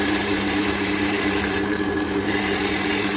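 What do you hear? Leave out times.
Wood lathe motor running steadily while a turning tool cuts into a spinning oak handle, shaping it down to size. The cutting hiss comes and goes, with several short breaks as the tool is lifted off the wood.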